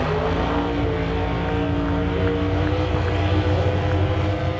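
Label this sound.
drag car engine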